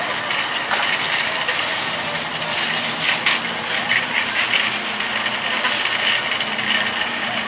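Steady outdoor noise with a low hum, overlaid by light rattling and clinking that thickens in the middle and again near the end.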